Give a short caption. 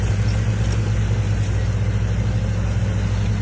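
Crawler bulldozer's diesel engine running steadily at working revs while pushing dirt.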